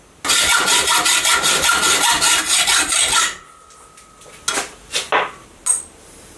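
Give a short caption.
Hand hacksaw cutting a steel bar held in a bench vise.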